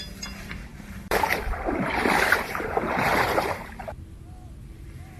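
Footsteps splashing and sloshing through shallow water for about three seconds, starting and stopping abruptly.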